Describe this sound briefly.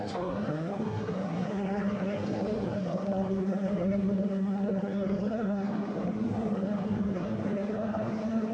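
Several kyotei racing hydroplanes' two-stroke outboard engines running at full throttle together in a steady, overlapping drone.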